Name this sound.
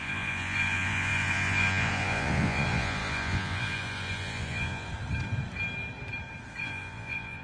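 level crossing bell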